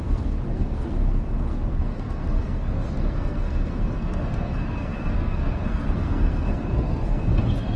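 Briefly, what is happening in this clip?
Steady street traffic and road noise heard from a moving electric scooter, with a constant low rumble.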